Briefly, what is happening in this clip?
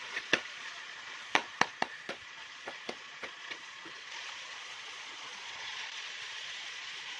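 Green peas and diced vegetables sizzling in hot oil in an aluminium wok: a steady hiss with scattered sharp pops and clicks.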